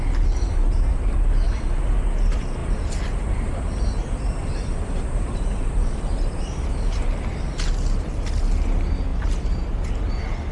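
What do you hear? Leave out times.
Outdoor garden ambience: a steady low rumble with faint bird chirps repeating throughout and a few light clicks.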